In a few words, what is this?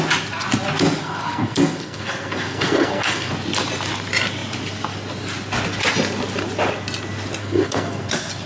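knocking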